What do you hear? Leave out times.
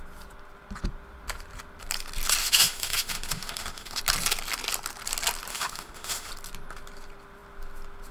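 Hands handling trading cards and a foil card-pack wrapper: light clicking of cards being flipped.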